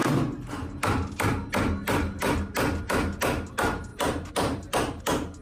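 Steady hammer blows on the sheet-metal front end of a Fox-body Mustang, about three sharp strikes a second, each with a short metallic ring, growing a little weaker near the end.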